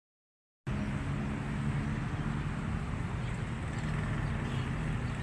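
Just under a second of dead silence, then a steady low rumble of road traffic.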